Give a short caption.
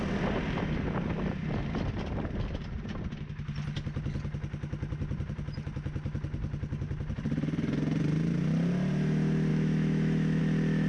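2015 Polaris Ace 570 SP's single-cylinder engine running under way, revs rising and falling.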